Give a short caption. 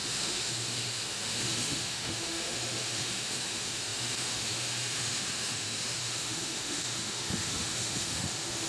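Vibratory bowl feeder running: a steady buzzing hum with the metallic rattle and scattered clinks of steel pins shaking along the bowl's spiral track.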